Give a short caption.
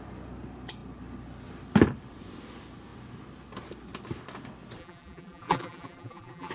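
Leather baseball glove being handled and turned over on a cushion, with a handful of sharp clicks and knocks and light crackling of the leather.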